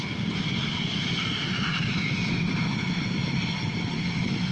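F-16 Fighting Falcon jet engines running at takeoff power: a steady high whine over a low rumble.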